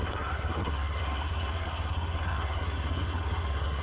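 Low, steady vehicle engine rumble with a fast, even pulse, with faint voices above it and a single sharp click about a third of a second in.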